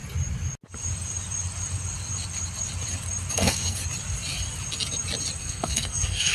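Crickets chirping in a steady, high trill, with faint rustling and small clicks of tomato vines being handled as cherry tomatoes are picked by hand. The sound cuts out abruptly twice, about a second in and near the end.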